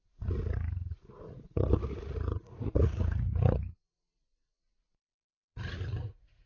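Deep animal roars in several bursts: a longer run of roars in the first half and two short ones near the end, with silent gaps between them.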